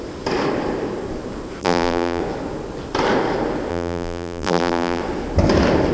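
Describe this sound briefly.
Tennis rally on an indoor court.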